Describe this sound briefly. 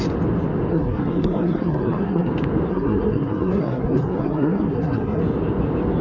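Airliner cabin noise in flight: a loud, steady rumble of engines and rushing air, with a steady low hum underneath.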